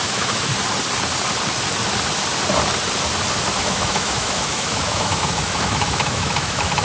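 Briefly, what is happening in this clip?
Heavy thunderstorm rain falling steadily, mixed with the rush of muddy runoff pouring down a clay embankment.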